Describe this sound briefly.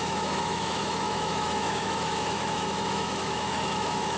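Deutz Agrotrac 610 tractor engine running steadily under load while pulling a disc harrow, with a steady whine over it.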